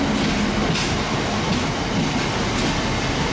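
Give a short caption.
A train running through the station, with steady wheel and rail noise throughout.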